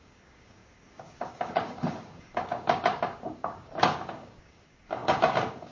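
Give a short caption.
Drawing strokes on paper.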